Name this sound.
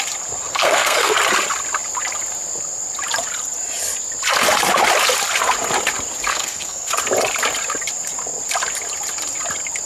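water splashing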